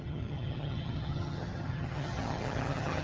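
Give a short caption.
Street traffic.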